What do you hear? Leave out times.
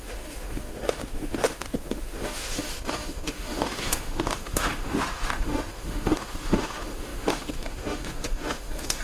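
Close-miked biting and chewing of soft, powdery shaved ice dusted with matcha: a dense, continuous run of small crisp crunches.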